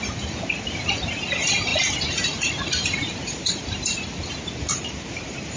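Steady rush of fast-flowing stream water, with scattered short clicks and drips, most of them between about one and a half and five seconds in.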